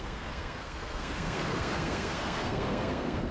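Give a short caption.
River water lapping and washing against a rocky shore, with wind buffeting the microphone.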